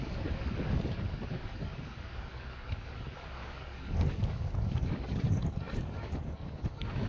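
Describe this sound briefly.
Wind rushing over the microphone and low road and engine rumble from a moving car, steady.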